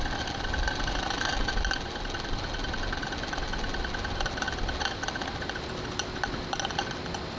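Toy live-steam crane with a double-acting oscillating cylinder running fast as it winds up a small load, a quick, even mechanical rattle. The rhythm fades out near the end, with a few sharp clicks just before it stops.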